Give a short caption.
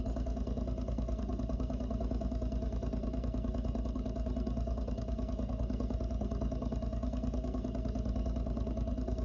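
Pump running steadily, recorded by a microphone inside the box with it: a loud, constant hum with a fast, even pulse and no change throughout.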